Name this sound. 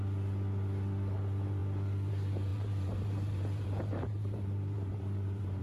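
outboard motor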